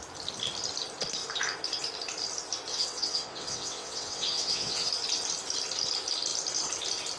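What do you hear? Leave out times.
Ghee heating in an aluminium kadai.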